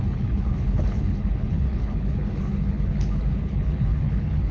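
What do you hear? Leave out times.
Steady low rumble of an Airbus A320neo's cabin as the airliner rolls along a wet runway after landing, its engines and tyres droning together, with a couple of faint ticks.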